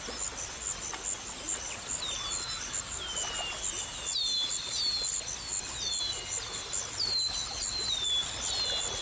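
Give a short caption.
Nature ambience: a steady high-pitched insect trill with short falling bird chirps, repeated in clusters of two or three.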